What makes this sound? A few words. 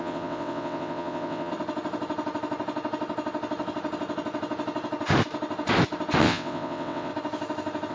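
screwdriver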